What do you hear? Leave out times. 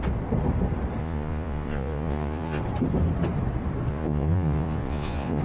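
Cabin noise of a 700 series Shinkansen car running slowly into its terminal station: a steady low rumble from the running gear, with frequent short clicks and knocks.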